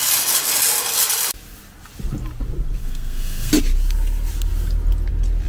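A BMW sports car driving, heard from inside the cabin: a steady low engine and road rumble that starts about one and a half seconds in. Before it comes a short hiss, and there is a single click partway through.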